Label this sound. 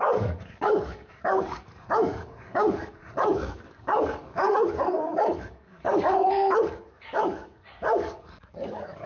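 dog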